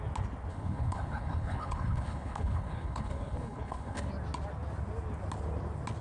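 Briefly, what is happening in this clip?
Frescobol paddles hitting a ball back and forth in a steady rally.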